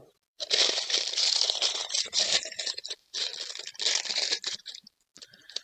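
A single knock, then a plastic piping bag crinkling and rustling as thick royal icing is scraped into it from a bowl with a spatula, with a short break about three seconds in.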